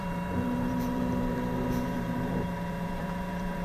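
UP Box 3D printer's stepper motors whining at a steady pitch as the machine moves during its automatic bed-levelling routine: a brief run at the very start, then another lasting about two seconds, over a steady machine hum.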